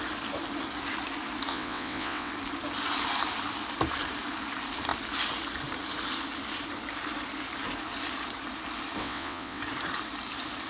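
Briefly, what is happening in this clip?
Meat sizzling and bubbling in a steel wok, with a metal spoon scraping through it and a few sharp clinks against the pan as it is stirred.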